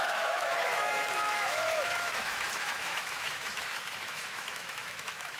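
Concert audience applauding, with shouted cheers in the first two seconds; the applause fades down steadily.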